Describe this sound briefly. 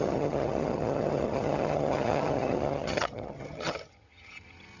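Onboard audio of a twin electric-motor TwinStar II model plane in flight: a steady rush of wind and propeller noise.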